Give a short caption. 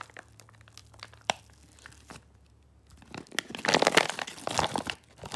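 Foil-lined plastic clay packet crinkling and tearing as it is peeled open and pulled off a block of modelling clay. It comes in three bouts of crackly rustling with quiet pauses between.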